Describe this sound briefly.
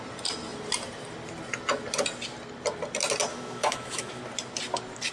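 Irregular metallic clicks and clinks of a crank handle turning the stroke-length adjustment shaft of a metal shaper, shortening the ram's stroke.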